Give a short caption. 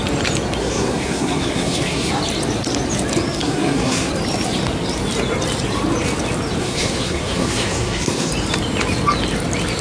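Outdoor rural ambience: a steady low background with birds calling now and then and a few sharp clicks scattered through.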